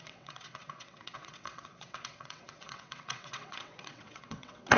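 Steam iron pressed and shifted over a folded cotton fabric square, with many small scratchy crackles of fabric and soleplate. A single loud knock near the end.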